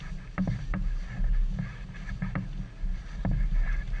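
Wind rumbling on the microphone of a pole-held action camera, with a few sharp knocks from the camera pole being handled and a faint steady whine.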